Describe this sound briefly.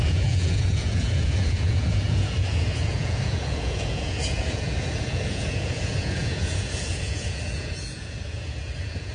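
Double-stack intermodal well cars rolling past: a steady low rumble of steel wheels on rail, with scattered clicks and knocks.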